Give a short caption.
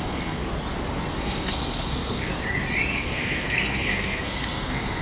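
Songbirds singing at dawn.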